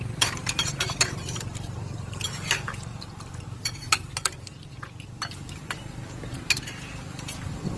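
Metal spoon clinking and scraping against a plate while it stirs and scoops a fish salad of long beans and greens, in irregular taps. A steady low hum runs underneath.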